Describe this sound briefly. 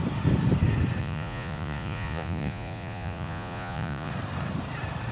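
Motorcycle engine running as the bike rides along a dirt road, mixed with wind and road noise.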